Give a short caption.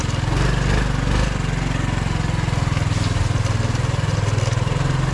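Small motorcycle engine running steadily at low speed, a continuous low putter, heard from on the bike as it rides a rough dirt track.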